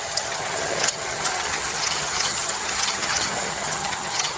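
Steady whir of a pack of road racing bicycles sweeping past, tyres running on tarmac, with a few short faint ticks over it.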